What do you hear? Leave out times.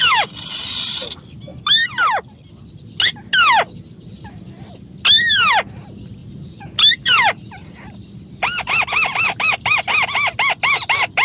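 White-browed crake calling.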